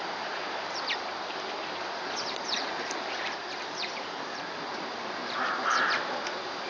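Outdoor ambience of steady background noise, with short, high, falling bird chirps several times and a brief, lower bird call about five seconds in.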